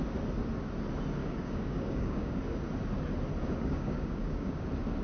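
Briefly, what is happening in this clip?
New York City subway train running on outdoor track, heard from inside the car: a steady rumble of wheels on the rails with clicks as they pass over rail joints.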